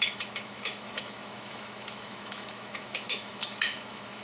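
Small metal clicks and clinks of a screw, bracket and tool being handled as a screw is fitted and tightened: a cluster of sharp clicks in the first second, then two louder ones about three and a half seconds in, over a faint steady hum.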